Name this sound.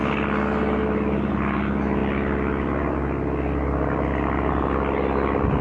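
frame drum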